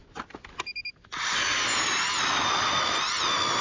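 StrikeMaster Lithium 24V battery ice auger starting suddenly about a second in and drilling into lake ice, a steady loud motor run with a high whine. A few light knocks and a short beep come just before it starts.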